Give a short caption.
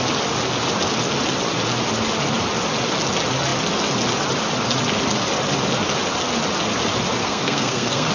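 A steady, even hiss of falling rain with no breaks or changes: a constant background noise track.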